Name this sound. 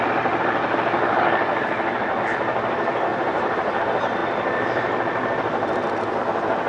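propeller airplane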